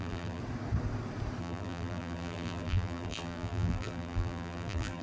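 A toddler's mouth smacking and sucking on a corn cob, a few sharp wet clicks about halfway through and near the end, over a steady low hum.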